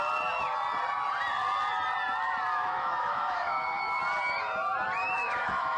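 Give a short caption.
A group of schoolchildren cheering and shouting together, many high voices overlapping in a loud, sustained cheer that breaks out suddenly and keeps going.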